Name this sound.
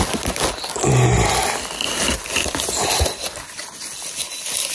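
forest litter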